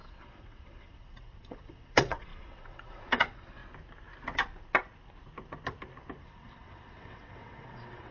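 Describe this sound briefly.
A handful of sharp metallic clicks and snaps from locking pliers and a spring hose clamp being handled while a coolant hose is refitted to a plastic reservoir.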